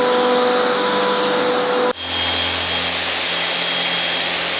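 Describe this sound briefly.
Small cordless polisher with a foam pad running steadily on a car's light lens, its motor giving a steady whine.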